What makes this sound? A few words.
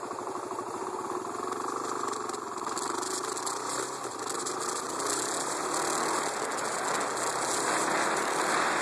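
motorcycle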